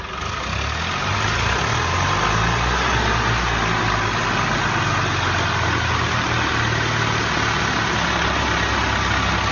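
Diesel tractor engines running hard under load in a tug-of-war, their tyres digging into the dirt. A steady low engine drone with a broad rushing noise over it.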